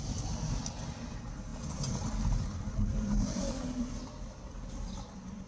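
Road traffic: the low rumble of a car's engine and tyres on the street, with a vehicle's engine note standing out for a second or so about halfway through.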